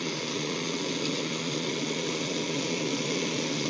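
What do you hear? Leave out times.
Deutz D130-06 tractor's air-cooled six-cylinder diesel running steadily as it pulls an International 82 combine harvesting spelt, together with the mechanical noise of the combine working. It grows steadily louder as the machines draw near.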